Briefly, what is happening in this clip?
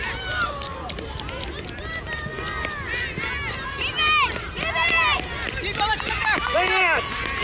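Shouts and calls from players, coaches and spectators across an open sports field, in bursts that grow louder in places.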